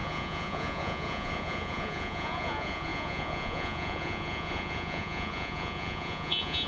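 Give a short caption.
A steady engine hum with voices in the background.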